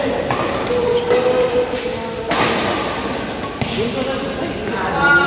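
Badminton rackets striking a shuttlecock during a doubles rally in a large sports hall: a few sharp smacks at irregular intervals, the loudest about two and a half seconds in.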